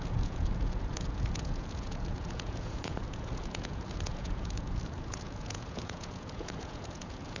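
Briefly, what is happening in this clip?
Wood campfire crackling, with scattered sharp pops from burning kindling.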